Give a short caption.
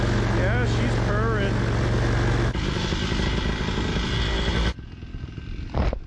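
Paramotor engine running at a steady speed just before launch.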